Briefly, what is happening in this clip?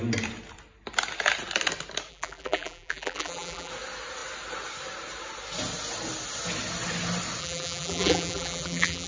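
A metal spoon tapping and scraping in a glass dish as flour and spices are stirred together.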